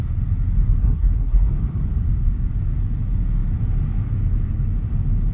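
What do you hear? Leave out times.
Deep, steady low rumble.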